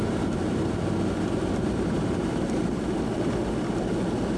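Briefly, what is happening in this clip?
A vehicle's engine and tyres on a snow-covered road, heard from inside the cabin as a steady low drone while driving. A humming engine note holds steady.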